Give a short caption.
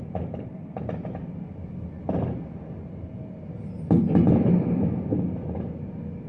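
Fireworks display going off.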